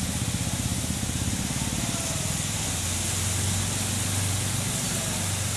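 Small motorcycle and scooter engines running as the bikes ride through floodwater, with water washing around their wheels. A steady low engine hum holds through the second half.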